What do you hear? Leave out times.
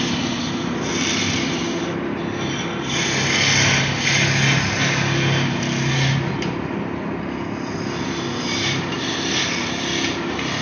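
Wood lathe running with a steady hum while a tool scrapes against the spinning wood, with brief lulls when the cut eases off.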